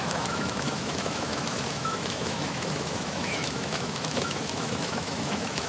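A large herd of goats moving past: a steady rustle of many hooves on dry ground, with many small clicks.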